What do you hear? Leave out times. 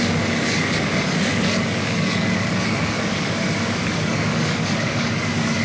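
Engines of heavy earthmoving machinery running steadily.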